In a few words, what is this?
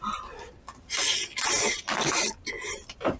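noodle slurping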